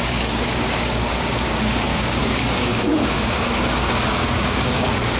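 Live-shrimp bait tank with its water pump and aeration running: a steady electric hum under bubbling, trickling water.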